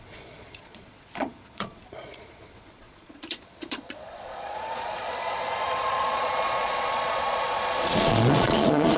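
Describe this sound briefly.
Chinese mini lathe drilling 316 stainless steel with a 3/4 inch HSS twist drill. After a few clicks and knocks.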